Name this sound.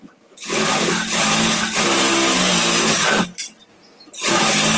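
sewing machine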